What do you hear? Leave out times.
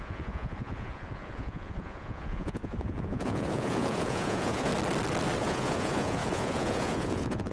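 Wind rushing over the microphone with the noise of a moving vehicle.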